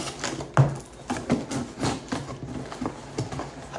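Paper and plastic packaging rustling and crinkling in irregular bursts as a package is handled and opened by hand.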